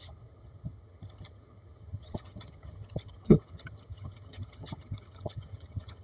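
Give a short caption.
Wooden rolling pin rolling out a stuffed paratha on a floured counter: a run of soft, irregular knocks and taps as the pin rocks and presses on the dough.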